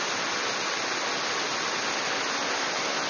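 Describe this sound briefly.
Single-cylinder Briggs & Stratton lawnmower engine, fed oxygen with its fuel and no throttle, running flat out at about 9,200 rpm: a loud rushing hiss over the engine note.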